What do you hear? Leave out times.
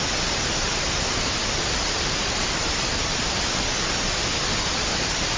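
Loud, steady static hiss that holds unchanged throughout, with no other sound in it.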